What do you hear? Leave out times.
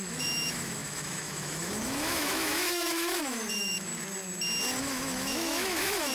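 Walkera Runner 250 racing quadcopter's four brushless motors whining in flight.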